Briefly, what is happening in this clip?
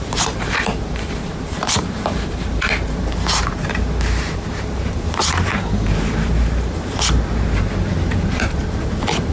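Tarot cards being dealt one at a time onto a terry towel: a dozen or so faint, short clicks and slides at irregular intervals over quiet room tone.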